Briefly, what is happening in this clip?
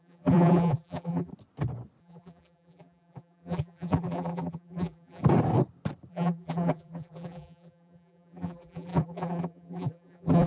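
Hand embroidery in chain stitch.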